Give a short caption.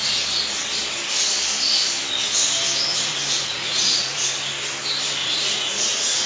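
Hands stirring a heap of dry bird-seed mix, a continuous rustle of grain, with birds chirping throughout.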